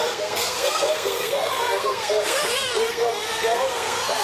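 Several nitro RC race trucks' small glow-fuel engines running at high revs, their high-pitched whine rising and falling over and over as the trucks accelerate and brake around the track.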